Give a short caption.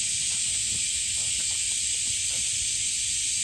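A dense, steady chorus of summer cicadas, high-pitched and hissing.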